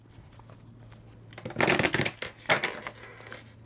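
A deck of oracle cards being shuffled by hand: a quiet start, then a burst of card rustling about two seconds in, followed by a couple of shorter flicks.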